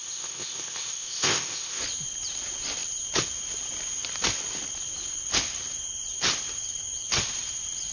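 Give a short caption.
Machete strokes slashing through undergrowth and small stems.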